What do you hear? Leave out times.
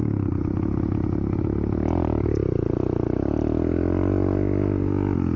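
Apollo RFZ 125 pit bike's single-cylinder engine running hard as it is ridden through snow. The revs rise and fall repeatedly with the throttle.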